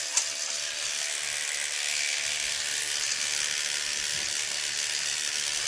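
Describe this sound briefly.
Dermapen electric microneedling pen running.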